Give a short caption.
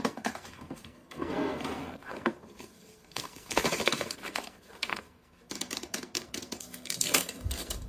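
Plastic cosmetic jars and containers being handled.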